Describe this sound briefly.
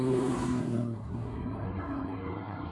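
Panavia Tornado's twin RB199 turbofan engines on a low approach with gear down.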